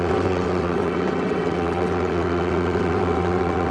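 Snow groomer's diesel engine running steadily, a constant even drone, while its rear tiller turns through the snow.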